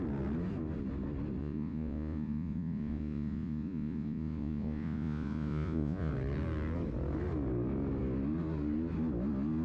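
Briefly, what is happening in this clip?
Dirt bike engine, heard from on the bike, revving up and down continuously as the throttle is worked and gears are changed around the track, with rushing noise over it.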